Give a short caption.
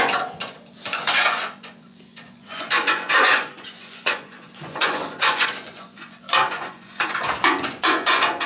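Copper tubing clattering and scraping against a metal hand tube-bending jig as a loop of an evaporator coil is bent and repositioned: irregular bursts of metallic clanking and rattling.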